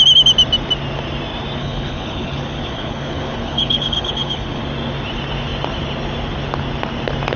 Laysan albatross dancing ... Sand Island ... Midway Atoll ... calls and bill clapperings ... open Sony ECM959 one point stereo mic to Sony Minidisk ... warm ... sunny blustery morning ...